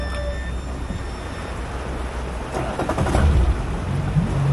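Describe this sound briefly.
Small boat's outboard motor idling low.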